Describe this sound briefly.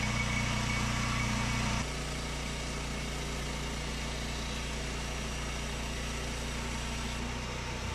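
Small gasoline engine of a Woodland Mills HM122 bandsaw mill running steadily.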